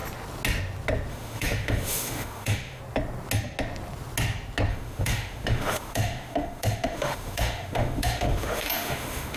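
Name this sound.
ratchet wrench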